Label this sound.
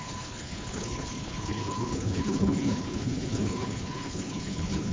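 siren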